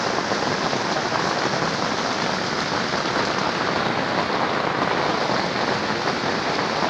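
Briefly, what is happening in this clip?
Rain falling steadily, an even, unbroken hiss with no change in strength.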